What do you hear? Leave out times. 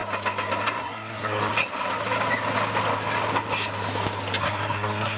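Crawler bulldozer's diesel engine running steadily under load.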